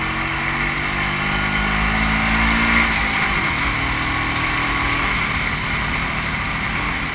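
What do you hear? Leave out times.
Small motorcycle engine running while riding, its pitch rising and falling with the throttle, with wind on the microphone.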